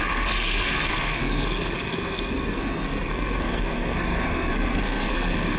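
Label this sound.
go-kart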